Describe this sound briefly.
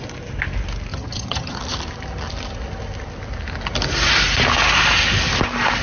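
Car tyre slowly rolling over plastic drink bottles full of liquid.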